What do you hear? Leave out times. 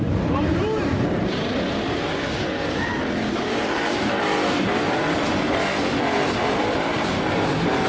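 Ford Mustang doing a burnout with its rear tyres spinning: the engine revs up and down repeatedly over the noise of the tyres squealing against the pavement. Voices from the onlooking crowd are heard alongside.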